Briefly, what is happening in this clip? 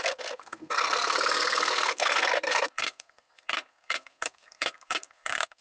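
Hand-cutting dovetails in Douglas fir.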